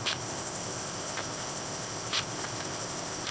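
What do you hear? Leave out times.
Chorus of night insects: a steady, high-pitched, rapidly pulsing trill.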